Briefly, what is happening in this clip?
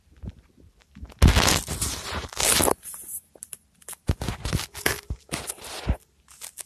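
Handling noises: hands rubbing and pressing on the plastic netbook casing.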